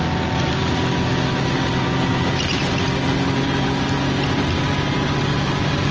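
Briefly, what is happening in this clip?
MCW Metrobus double-decker bus engine running steadily under way.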